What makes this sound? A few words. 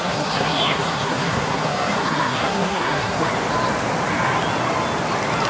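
bird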